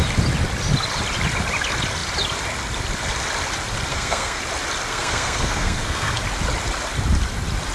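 Outdoor ambience: wind rumbling unevenly on the microphone over a steady faint hiss.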